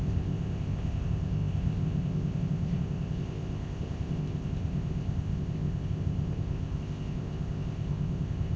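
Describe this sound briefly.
Boeing 737-800 take-off roll heard from the cockpit.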